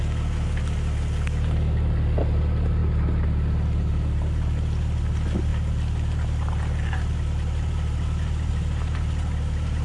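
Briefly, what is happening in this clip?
Jeep Wrangler TJ engine running steadily at low trail speed, with a few short knocks here and there.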